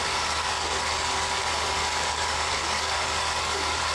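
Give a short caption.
Home-movie film projector running steadily: an even motor whir with a constant hiss and low hum.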